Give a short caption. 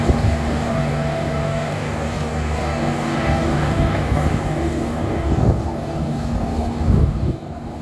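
Kubota SSV75 skid steer's diesel engine running steadily under load while working a compost screening bucket.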